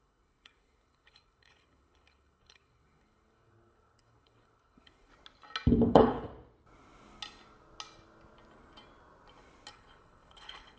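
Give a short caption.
Scattered light clicks and rubbing as the shipping spacers are worked off the ends of an aluminium windsurf-foil fuselage.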